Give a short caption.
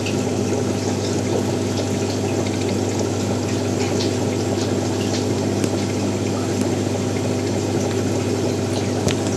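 Aquarium pump running with a steady hum while water bubbles and trickles in the tank.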